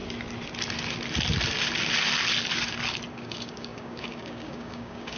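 Brown paper wrapper of a sushi burrito crinkling and rustling as it is handled, loudest about two seconds in and dying away after about three seconds.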